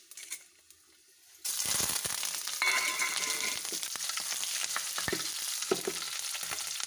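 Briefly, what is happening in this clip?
Tadka sizzling in a kadai: green chillies and curry leaves frying in hot oil. A first sizzle fades.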